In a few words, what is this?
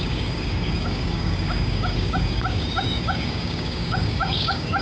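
bird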